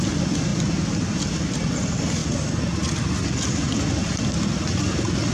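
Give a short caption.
Steady low rumble of wind buffeting the microphone.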